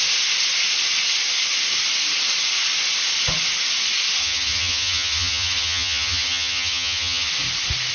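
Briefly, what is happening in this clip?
Marinated chicken pieces sizzling in hot oil in a frying pan, a steady hiss throughout.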